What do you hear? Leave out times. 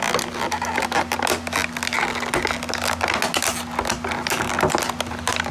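Clear plastic packaging crackling and clicking in quick, irregular snaps as a toy RC car is tugged against the plastic tray it is stuck in.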